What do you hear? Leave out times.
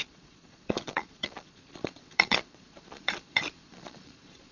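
Metal spoon clinking and scraping against a ceramic bowl while tossing raw chicken pieces in flour: irregular clinks.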